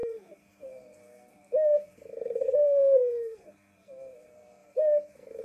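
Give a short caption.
White ringneck dove (puter putih) cooing.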